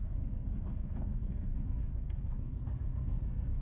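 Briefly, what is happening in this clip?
Steady low rumble of a car driving slowly along a gravel road.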